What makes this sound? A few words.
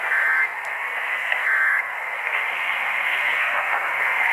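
radio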